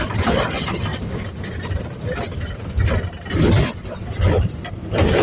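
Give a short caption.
Double-decker bus on the move, heard inside the upper deck.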